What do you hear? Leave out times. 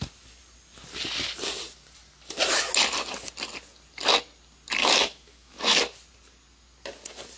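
About half a dozen short rustling, scraping noises from handling close to the microphone.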